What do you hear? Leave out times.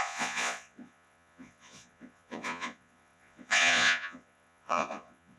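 Dishes and utensils clattering in a kitchen: a string of short, irregular knocks and clinks.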